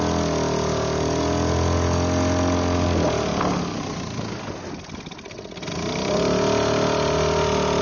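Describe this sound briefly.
Honda 2.3 single-cylinder four-stroke outboard motor running under way, towing an anchor dragged on its rope.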